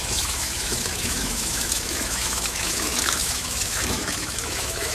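A steady stream of water pouring into a metal basin of raw chicken pieces, splashing as hands swirl and rinse the meat.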